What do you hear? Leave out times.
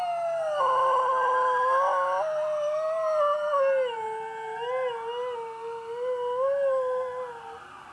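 An Alaskan Malamute howls in two long howls.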